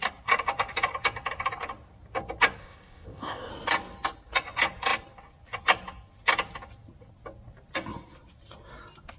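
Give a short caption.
Metal wrenches clicking and clinking on a brake line flare nut and brake hose fitting as the fitting is tightened.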